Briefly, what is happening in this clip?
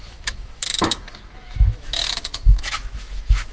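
Hand ratchet wrench clicking on the brake caliper bolts, mixed with metal clinks and a few knocks of tool and caliper.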